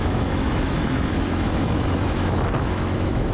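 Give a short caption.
Dirt bike engine running steadily while riding down the road.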